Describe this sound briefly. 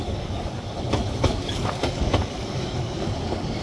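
Narrow-gauge railway carriages rolling slowly past, a steady low rumble with many short clicks and clatters from the wheels and couplings.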